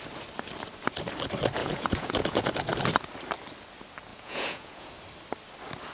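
Knife blade shaving and scraping along a split wooden stick, trimming it smooth: a run of short, irregular scraping strokes and clicks, busiest in the middle.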